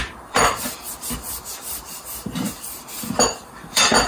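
Wooden rolling pin and hands working naan dough on a wooden board: rubbing and scraping, broken by sharp knocks, the loudest about half a second in and a quick run of three near the end.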